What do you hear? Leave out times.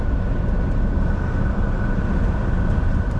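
Volvo semi truck driving on the road: steady engine and tyre rumble, with a faint steady whine over it.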